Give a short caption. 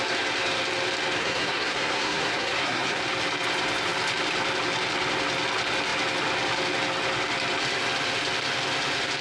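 A machine spindle running while a long, thin drill bit bores into a steel bar.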